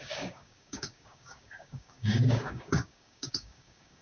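A few faint computer clicks over near silence, with a short, louder thump about two and a half seconds in.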